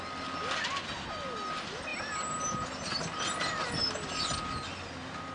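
Backup alarm on construction machinery beeping about once a second, six beeps in all, over the steady low running of heavy diesel engines.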